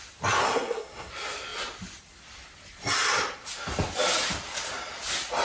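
A person breathing hard from exertion, with about four loud, breathy exhales a second or two apart; the strongest comes about halfway through.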